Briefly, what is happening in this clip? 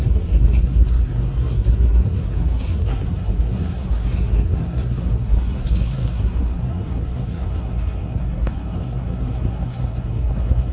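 Car interior noise while driving slowly on a narrow, rough road: a steady low engine and tyre rumble with a constant hum.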